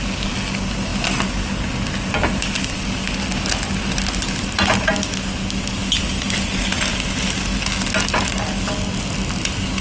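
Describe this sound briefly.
Egg-soaked bread slices and beaten egg sizzling steadily in a nonstick frying pan, with scattered sharp clicks and a few scrapes as a plastic spatula works and folds the setting egg.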